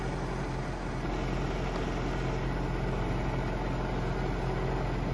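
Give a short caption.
A 1993 Saab 900 Turbo's turbocharged four-cylinder engine idling steadily, heard from beneath the car.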